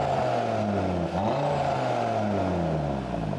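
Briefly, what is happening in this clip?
Cupra Formentor VZ5's 2.5-litre five-cylinder engine sounding through an Akrapovič Evolution exhaust, revved again and again while standing, each rev rising and falling in pitch.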